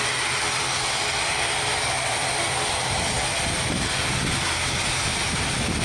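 ATR 72-500 turboprop's two Pratt & Whitney PW127 engines and propellers running at taxi power, a steady drone. From about halfway through, uneven low rumbling surges join in.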